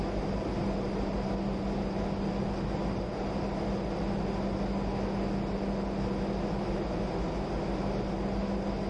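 Steady, loud machinery hum with a constant low drone and fainter higher steady tones, unchanging throughout.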